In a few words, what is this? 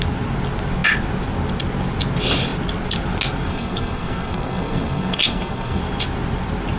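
crab shell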